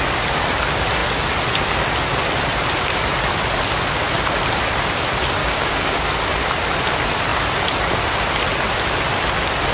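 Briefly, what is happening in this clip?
Steady rain falling: an even hiss with scattered ticks of individual drops hitting surfaces.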